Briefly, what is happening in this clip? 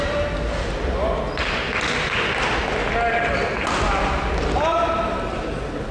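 Echoing sports-hall sound.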